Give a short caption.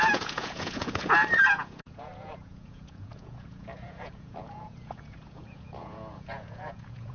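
Geese honking.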